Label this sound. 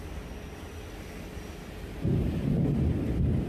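train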